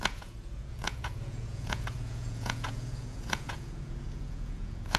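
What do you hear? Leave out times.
A small knife clicking sharply and irregularly against a plastic cutting board as small red onions are cut.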